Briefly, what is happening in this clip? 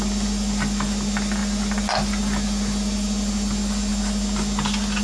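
A screwdriver taking screws out of a plastic speaker-dock casing: scattered small clicks and taps of the bit, the screws and the plastic, in a few short clusters. A steady low hum runs underneath.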